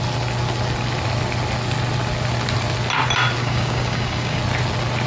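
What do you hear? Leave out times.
Shrimp in garlic butter sauce sizzling steadily in a metal pan.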